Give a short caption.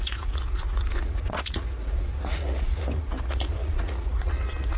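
Close-miked biting and chewing of a large crusty bread bun, with irregular crackling crunches from the crust. A steady low hum runs underneath.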